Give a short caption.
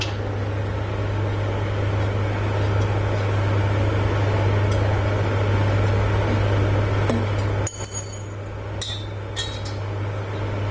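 Scattered metal clinks and knocks as the tubular steel frame of a dining chair and its screws are handled and fitted together by hand, over a steady low hum.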